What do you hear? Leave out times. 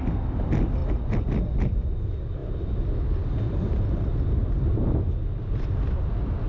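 Riding noise picked up by a GoPro on a bicycle in city traffic: wind rumbling on the microphone over road and vehicle noise, with a few sharp clicks and rattles.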